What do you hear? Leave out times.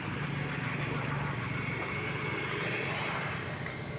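Road traffic: a steady low vehicle engine hum with general road noise.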